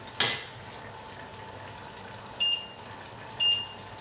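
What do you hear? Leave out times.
Metal spoon, stainless steel pots and a glass pot lid clanking and knocking irregularly on a ceramic hob.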